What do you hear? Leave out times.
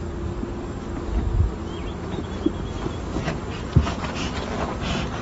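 Honeybees buzzing faintly around an open hive, with two sharp knocks of wooden hive equipment being handled.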